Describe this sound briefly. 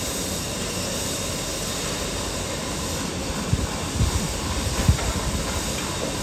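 Steady distant rumble of city and construction-site machinery heard from high above.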